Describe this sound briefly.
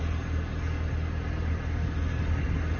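A steady, unchanging low engine-like drone at a railway platform, with a hiss of steam leaking around the cylinders of a standing steam locomotive.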